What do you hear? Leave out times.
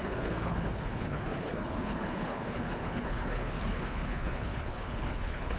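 Motor vehicle on the move: steady engine and road rumble.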